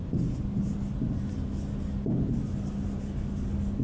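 Marker pen writing on a whiteboard: short scratchy strokes, with a few soft knocks as the pen meets the board.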